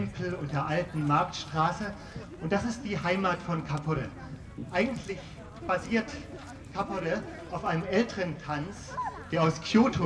düsseldorf, eko-haus, japanisches sommerfest - japanisches sommerfest, kappore tanz, juli 2003
26 July, 16:30